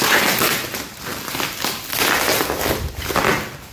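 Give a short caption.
Black plastic shipping bag crinkling and rustling as it is handled and opened by hand, in irregular strokes of varying loudness.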